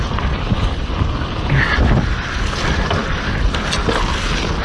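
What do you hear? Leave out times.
Mountain bike being ridden over rough ground: wind rushing over the action camera's microphone, with frequent irregular knocks and rattles from the bike.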